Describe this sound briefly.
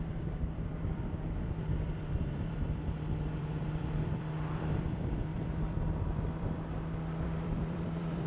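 Motorcycle engine at a steady cruising note under heavy wind rush on the microphone.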